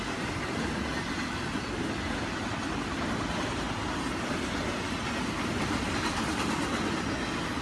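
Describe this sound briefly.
Freight train of autorack cars rolling past close by: steady wheel-on-rail noise with clickety-clack of wheels over the rail joints.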